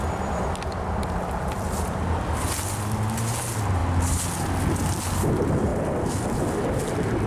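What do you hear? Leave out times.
Footsteps crunching through dry leaf litter in short runs, over a loud, steady rushing rumble of outdoor noise.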